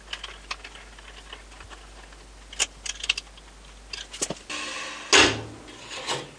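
Small metallic clicks and ticks of an Allen key turning in the set screw of a sliding table saw's crosscut-fence flip stop. About four and a half seconds in comes a brief scrape, then a loud knock as the aluminium crosscut fence is handled, followed by a couple more clicks near the end.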